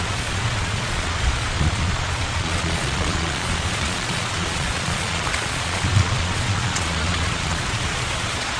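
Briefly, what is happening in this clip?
Heavy rain falling steadily onto flooded fields and a thatched roof, a constant hiss, with low thunder rumbling underneath that swells a few times.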